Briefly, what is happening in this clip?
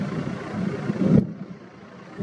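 Birds calling in three bursts of rapid chattering notes, with a short whistled tone between them, over indistinct low voices.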